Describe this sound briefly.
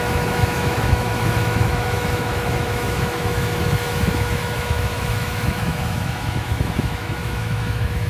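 Massey Ferguson IDEAL combine harvester running close by while harvesting wheat: a steady whine over a low rumble from its engine and threshing machinery, with wind buffeting the microphone.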